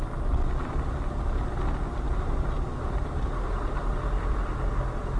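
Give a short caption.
Engine and running noise of a vehicle driving along a rough dirt track, heard loud from inside the cab, with a steady low rumble and occasional sharp clicks or knocks.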